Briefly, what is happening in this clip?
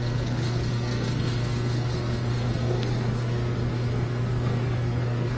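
A steady, unchanging low hum with an even hiss of noise over it. No distinct footfalls, commands or voices stand out.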